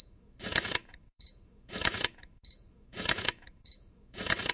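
Camera shutter sounds, each one after a short high beep, repeating evenly about every second and a quarter, four times over.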